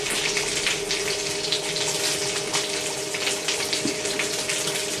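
Food frying in a pan, a steady crackling sizzle with a faint steady hum underneath.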